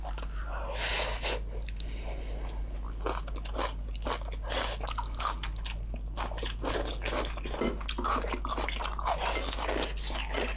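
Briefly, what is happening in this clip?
People chewing and crunching on raw salad vegetables, with many short crisp crackles over a steady low hum.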